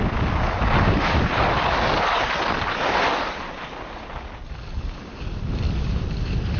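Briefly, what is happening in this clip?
Wind rushing over the microphone of a moving skier.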